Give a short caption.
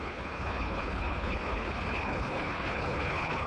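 DD16 diesel-hydraulic locomotive running.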